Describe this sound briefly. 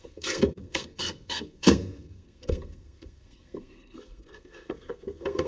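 Wooden chair slats and a cordless drill being handled on a workbench.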